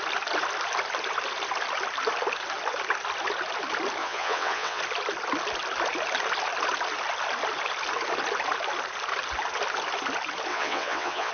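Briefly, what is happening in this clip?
Shallow stream water running and bubbling over stones at the edge of shelf ice, a steady, even babble.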